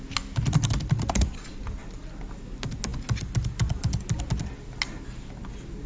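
Computer keyboard typing: a quick run of keystrokes, a pause of about a second, then a second, longer run, and one single click near the end, as a login ID and password are typed in.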